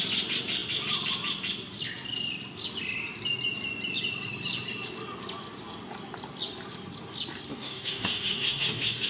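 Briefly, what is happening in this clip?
Birds calling in the trees.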